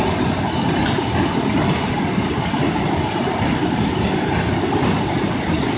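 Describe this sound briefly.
Steady, unbroken rushing roar of fast-flowing river water, deepest in the low range.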